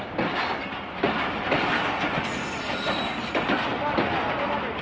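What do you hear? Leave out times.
Passenger train arriving at a platform.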